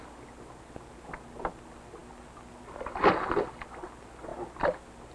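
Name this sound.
water splashing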